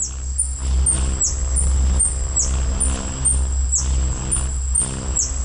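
Hummingbird hovering, its wings making a steady low hum, with very high, thin chirps several times a second and a sharper downward squeak about every second and a half.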